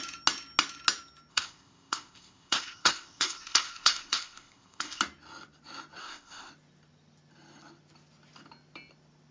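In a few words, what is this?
hammer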